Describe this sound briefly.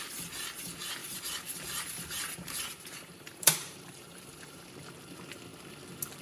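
Vegetable Manchurian gravy boiling in a wok.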